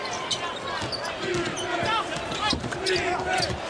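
On-court sound of a college basketball game: a basketball bouncing on the hardwood floor and sneakers squeaking, over the arena crowd's steady noise.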